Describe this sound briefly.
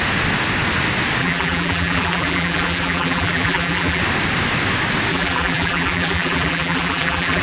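Mountain waterfall cascading over a steep bed of boulders: a steady, unbroken rush of white water.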